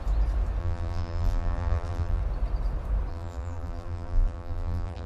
all the mornings of the ... - jan 31 2013 thu
Maribor, Slovenia